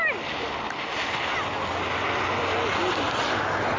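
Children shouting and squealing while sledding. A loud, high yell comes just after the start, and fainter calls follow, over a steady hiss.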